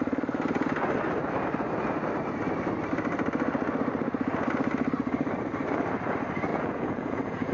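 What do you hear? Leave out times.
Dirt bike engine running while riding a rocky trail, its note swelling and easing as the throttle opens and closes.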